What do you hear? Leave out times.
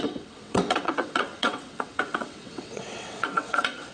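Aluminium right-side engine cover of a Kawasaki Bayou 400 ATV being rocked and pulled free by hand, giving irregular metallic clinks and knocks.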